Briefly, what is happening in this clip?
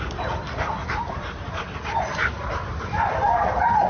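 Huskies vocalising while playing together.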